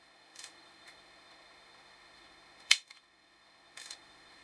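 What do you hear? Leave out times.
Side cutters snipping the excess wire leads of components off the back of a soldered circuit board.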